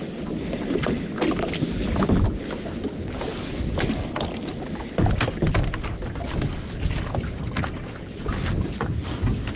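Irregular knocks and thumps on a small fibreglass boat, with a sharp, loud thump about four and a half seconds in, over low wind rumble on the microphone.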